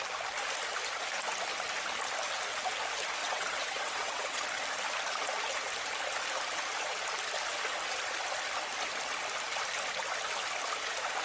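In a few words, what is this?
stream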